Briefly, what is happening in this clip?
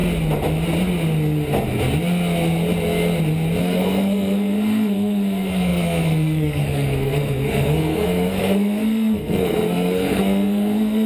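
Ford Escort Mk2 rally car's 2.4-litre Pinto four-cylinder engine driven hard, heard from inside the cabin. Its pitch climbs and drops back again and again as the car is driven flat out through the gears and corners.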